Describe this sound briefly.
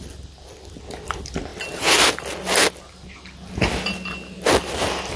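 A domestic cat chewing its food right at the microphone: about six separate bites, irregularly spaced.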